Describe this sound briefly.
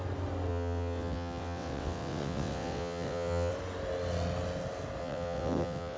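Cat 289C compact track loader's diesel engine running as the machine drives over dirt on its rubber tracks, with a steady high whine over the engine hum.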